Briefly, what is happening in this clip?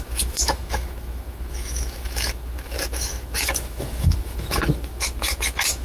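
Small pink-handled craft scissors snipping through a printed book page as a flower picture is cut out. A few separate cuts come first.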